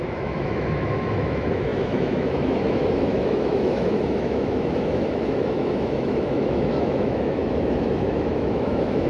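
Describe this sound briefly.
Freight train of open coal wagons rolling past on the rails with a steady, loud rumble of wheels on track.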